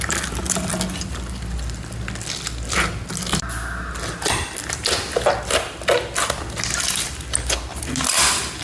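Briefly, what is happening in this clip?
A large mass of sticky slime mixed with small foam beads being kneaded, pressed and stretched by hand, giving irregular wet clicks and pops as it squishes and pulls apart.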